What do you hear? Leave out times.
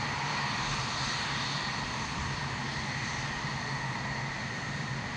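Fighter jet engines running with a steady high whine.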